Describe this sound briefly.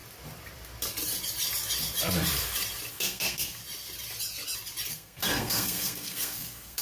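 Metal spoon stirring and scraping in a wok of hot soy-sauce seasoning liquid.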